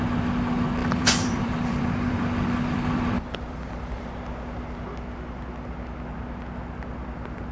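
A heavy vehicle's engine idling with a steady hum and low rumble, with one brief sharp hiss about a second in. The sound cuts off abruptly a little over two and a half seconds in, leaving a quieter steady background noise of rain and distant traffic.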